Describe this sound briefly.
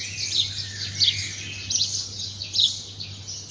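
A dense chorus of many small birds chirping continuously, short high calls overlapping thickly with no break.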